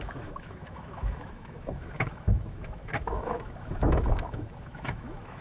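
Scattered knocks and thumps on a wooden boat deck as a landed giant trevally is handled, with one louder thump a little past the middle.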